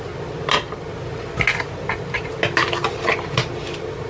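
Light clicks and knocks of a measuring spoon and a baking powder can being handled over a bowl, with a heavier knock near the end as something is set down on the stone countertop. A steady low hum runs underneath.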